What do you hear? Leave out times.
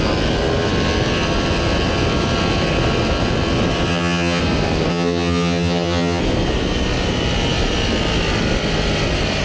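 Ducati Panigale 1199R's V-twin engine heard on board at racing speed, its pitch climbing under acceleration and dropping sharply as it slows, over and over through the lap.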